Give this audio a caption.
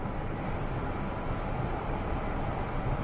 Metro trip 3
Madrid metro trip. Recorded with Soundfield SPS200, Sound Devices 788T, converted to stereo by Harpex-X